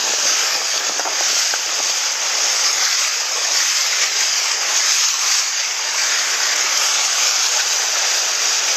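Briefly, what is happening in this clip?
Water rushing and splashing along the hull of a small boat under way through chop, with wind on the microphone and a faint steady engine hum underneath.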